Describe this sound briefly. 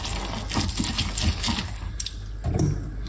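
Orange halves twisted and pressed down on a plastic hand citrus reamer: irregular scraping and squelching of the fruit against the ridged cone, with a few louder knocks of the plastic juicer.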